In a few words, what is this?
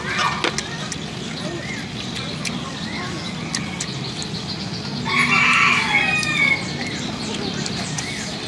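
rooster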